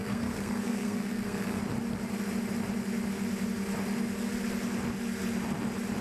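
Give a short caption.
DJI Flamewheel 450 quadcopter's brushless motors and propellers buzzing steadily, heard from a camera mounted on the airframe, over a rushing hiss.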